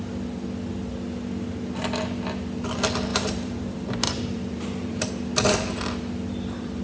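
Small plastic Lego pieces clicking and rattling as they are picked from a pile on a table and pressed together: a string of short sharp clicks from about two seconds in, the loudest near the end, over a steady low hum.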